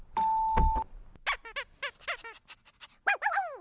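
An electric doorbell sounds a steady tone for about a second as its button is pressed, ending with a clunk. A dog then yaps in a quick run of short high barks, ending with a couple of falling whines.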